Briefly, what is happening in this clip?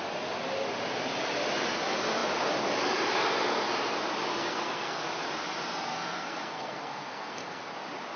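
Steady urban outdoor noise of distant traffic with a faint low hum.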